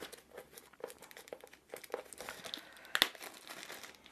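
Plastic shrink-wrap film crinkling and crackling as it is torn and peeled off a cardboard box, in irregular crackles with one sharper snap a little after three seconds in.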